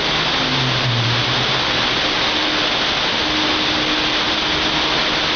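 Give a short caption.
Steady loud rushing noise with a faint low hum that comes and goes, as a Wuppertal Schwebebahn suspended train runs slowly along its overhead rail into a station.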